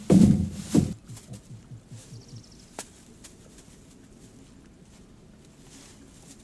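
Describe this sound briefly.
Dry grass thatch rustling and crackling as bundles are lifted and laid on a bamboo roof frame.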